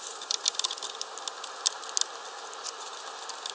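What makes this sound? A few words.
woodpecker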